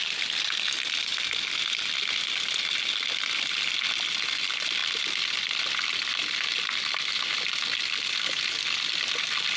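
Spring water pouring from a half-cut PVC pipe and splashing onto rocks: a steady hiss full of small crackling splashes.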